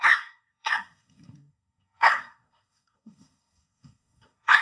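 French bulldog puppy barking in play at a Labrador: four short, high yaps spaced irregularly, with soft scuffling between.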